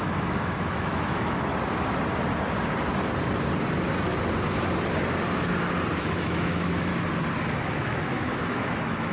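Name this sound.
rifle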